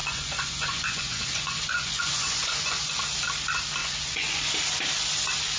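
Butter melting and sizzling in a hot wok, with many small crackling pops as it spatters, while a metal spatula stirs it; a few sharper clicks of the spatula against the wok come near the end.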